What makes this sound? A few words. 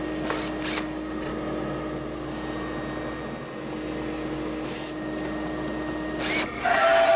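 band saw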